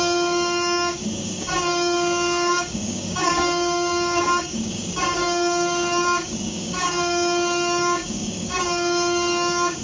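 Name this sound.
CNC router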